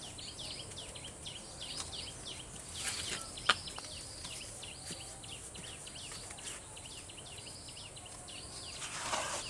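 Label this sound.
rocks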